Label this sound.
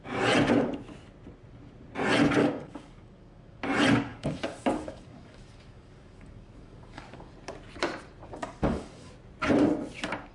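paper trimmer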